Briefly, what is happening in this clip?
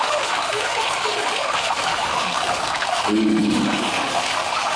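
Tabletop fountain water trickling steadily into its basin, with faint voices in the background.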